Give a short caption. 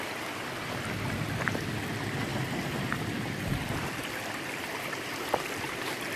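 Footsteps on loose gravel and stones, heard as a few sharp clicks and crunches over a steady rushing background.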